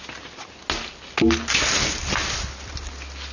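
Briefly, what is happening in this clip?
Rocks being lifted out of a steel-mesh garden cart and tossed onto a stone pile: a string of sharp stone-on-stone clacks, a couple of them with a short ring from the cart, and scraping rattles as the rocks shift against each other in the cart.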